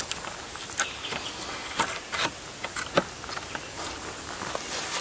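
Scattered light knocks and clicks of green wooden poles against each other as a bush shelter frame is fitted together, over a steady background hiss.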